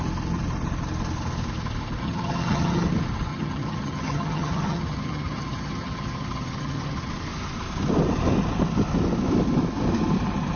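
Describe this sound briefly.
Two diesel tractors, a Sonalika 750 Sikander and a Farmtrac, straining together on a tow chain to drag a fully loaded trolley out of mud.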